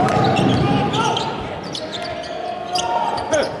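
Basketball dribbled on a hardwood arena court, a few sharp bounces over the steady noise of the crowd.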